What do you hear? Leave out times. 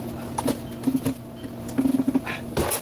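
Irregular knocks and thuds as a kitchen wall cabinet is handled, over a steady low hum.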